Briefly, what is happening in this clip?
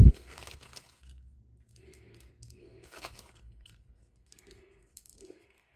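Close-up handling noise: irregular rustling and crinkling as crumbled bits are packed into a small tube by hand.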